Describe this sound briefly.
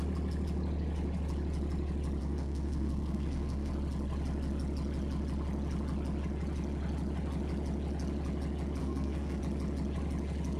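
A 1989 Chevrolet S10's 262 cubic-inch (4.3-litre) V6 engine idling steadily just after being started.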